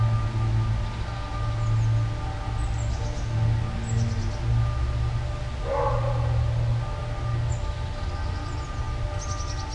all the mornings of the ... - aug 15 2013 thursday 07:25
Maribor, Slovenia, 15 August, ~07:00